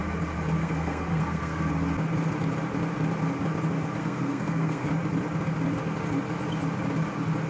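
Benchtop drill press running steadily with an even motor hum as its bit bores through a wooden knife-handle scale clamped to the steel tang.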